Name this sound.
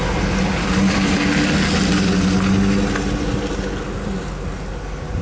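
freight train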